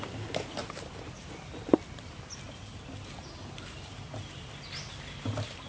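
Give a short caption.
Outdoor animal sounds: scattered short clicks and rustles over a steady low hum, with a few brief high chirps.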